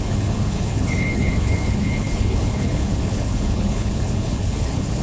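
MTR Island Line M-train moving in the tunnel's turnback siding: a steady low rumble echoing in the tunnel, with a thin high tone about half a second in that holds for about two seconds.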